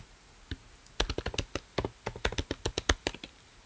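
Keys typed on a computer keyboard: a couple of separate keystrokes, then from about a second in a quick run of clicking keystrokes that stops a little after three seconds, as a terminal command is typed and entered.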